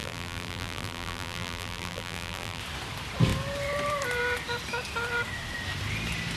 Rolling thunder through Bournemouth in the distance and a little light rain, traffic and birdsong in the pleasure gardens.